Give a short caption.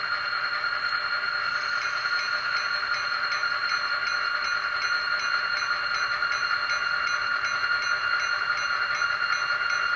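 The sound decoder of an Atlas N scale Southern Pacific SD35 locomotive is playing diesel prime-mover sound through its tiny onboard speaker as the model runs along the track.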